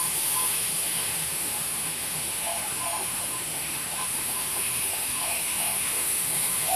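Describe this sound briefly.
Oxy-fuel cutting torch on a Koike IK-70 circle-cutting machine hissing steadily as it cuts through 50 mm steel plate. Faint steady tones sit underneath.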